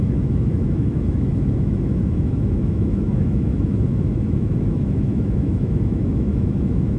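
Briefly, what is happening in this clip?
Cabin noise of a Boeing 737-700 in flight during descent, heard from a window seat beside the wing: the CFM56-7B turbofans and rushing airflow make a steady low rumble with a faint constant hum.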